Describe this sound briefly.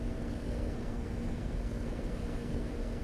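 Motorcycle riding at speed: a steady rush of wind on the microphone with the engine's drone underneath.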